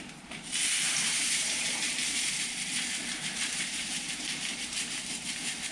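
Panko breadcrumbs sprinkled over fish fillets in a baking dish: a soft, steady patter of falling crumbs that starts about half a second in.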